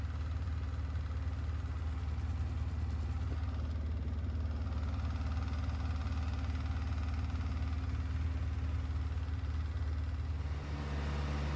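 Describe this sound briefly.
Off-road vehicle engine running steadily while under way.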